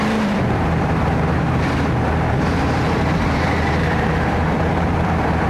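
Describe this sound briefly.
Sherp ATV's diesel engine running steadily under load, heard from inside the cab as the vehicle drives through deep mud.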